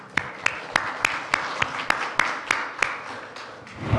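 Hands clapping in an even rhythm, about eleven sharp claps at roughly three a second, over a fainter spread of clapping, stopping about three seconds in.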